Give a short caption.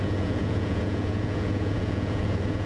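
Tecnam P92 Echo Super light aircraft's Rotax 912 flat-four engine and propeller droning steadily in flight, at constant power with an unchanging pitch.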